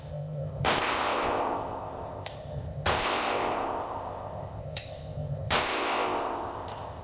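Three 9mm pistol shots from a SIG Sauer P320 M18, about two to two and a half seconds apart, each followed by a long reverberant decay from the indoor range.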